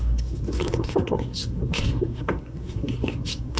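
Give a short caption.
Serama bantam roosters pecking at and tearing napa cabbage leaves.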